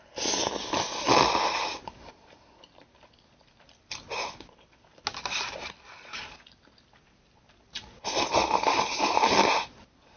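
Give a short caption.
Close-miked eating: a person biting and chewing food in several separate bursts.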